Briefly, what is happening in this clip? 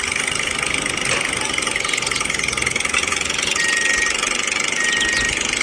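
Miniature toy tractor driving with a steady, fine engine-like buzz.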